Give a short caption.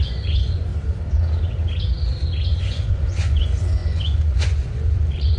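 Small birds chirping repeatedly, short high calls, some falling in pitch, over a steady low rumble.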